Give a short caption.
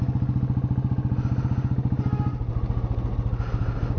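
Royal Enfield Bullet's single-cylinder four-stroke engine running under way, with a fast, even thump.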